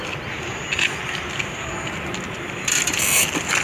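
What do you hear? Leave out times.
A bicycle being handled and mounted by two riders: a single click.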